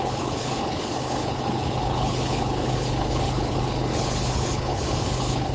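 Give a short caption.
Paint spray gun hissing in short bursts, applying Massey Ferguson Stoneleigh grey to a tractor engine block, over the steady running of a small portable generator.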